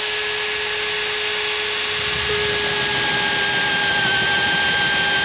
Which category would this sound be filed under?
Sound effects > Other mechanisms, engines, machines